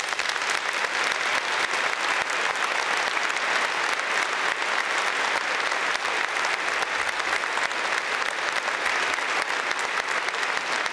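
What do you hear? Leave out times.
Steady applause from a large audience clapping.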